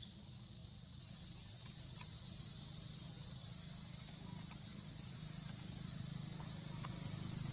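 Steady, high-pitched insect chorus that does not vary, with a faint low hum beneath it.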